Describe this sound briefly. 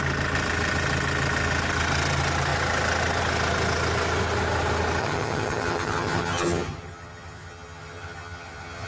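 Hyundai Terracan's 2.9-litre CRDi common-rail diesel engine idling steadily with the bonnet open.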